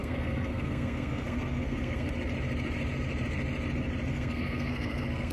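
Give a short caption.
Kalka–Shimla narrow-gauge toy train in motion: a steady engine drone with running rumble that holds at an even level.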